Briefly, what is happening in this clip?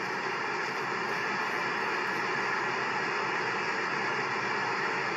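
Steady, loud rushing noise heard from inside a stopped car, without speech.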